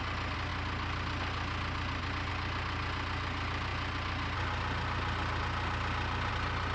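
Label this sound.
engine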